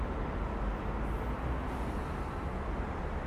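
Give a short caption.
Steady city traffic ambience: an even rumble of vehicles with no single event standing out.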